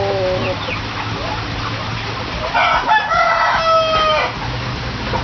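Roosters crowing: a lower crow at the start and a louder, longer crow from about two and a half seconds in, with a steady low hum underneath.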